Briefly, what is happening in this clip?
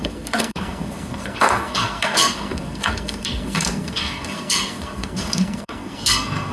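Irregular clicks, taps and light clatter of a brake hose and brake caliper being handled and fitted against a mountain bike frame, a few of the taps ringing briefly.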